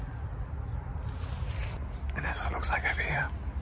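A man whispering a few words a little past halfway, over a steady low rumble; a short rustling hiss comes just before the whisper.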